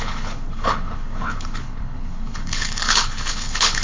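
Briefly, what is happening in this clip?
Hockey card box and foil card packs being torn open by hand: ripping and crinkling of the wrappers and cardboard, in several irregular bursts with small clicks and rustles between.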